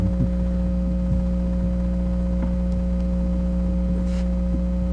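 Steady low electrical mains hum from the sound system, made of a few constant pure tones, with a faint brief rustle about four seconds in.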